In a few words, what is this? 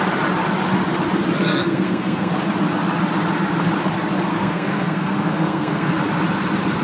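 diesel engine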